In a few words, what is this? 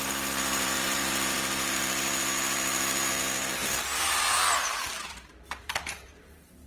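power drill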